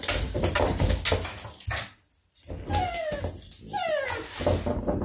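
French bulldog working at a bone, with irregular clicks and knocks over low snuffling and grunting, then two short falling whines about halfway through.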